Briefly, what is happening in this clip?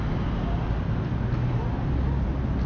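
Steady road-traffic noise from passing cars and buses, with indistinct voices of people around.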